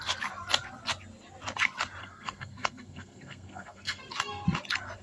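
Chewing a mouthful of stir-fried water spinach and rice: irregular mouth clicks and smacks, with a quick run of clicks about four seconds in.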